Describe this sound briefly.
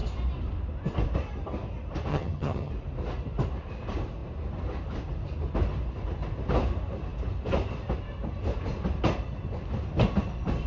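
Indian Railways passenger coach running along the track, heard from its open doorway: a steady low rumble with the wheels clacking irregularly over rail joints and points.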